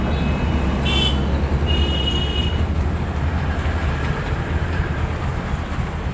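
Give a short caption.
Mahindra Novo 605 DI tractor's diesel engine running steadily.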